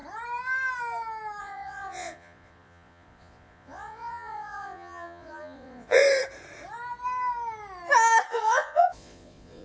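Domestic cat yowling: three long, drawn-out calls, each rising briefly and then sliding slowly down in pitch, followed near the end by a quicker wavering run of cries. Two short harsh bursts of noise stand out, one at the start of the first call and a louder one about two-thirds of the way in.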